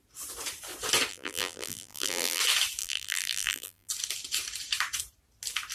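Crinkling and rustling of food packaging in irregular bursts.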